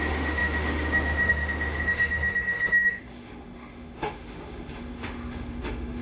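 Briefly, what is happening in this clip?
Tren Maya door-closing warning.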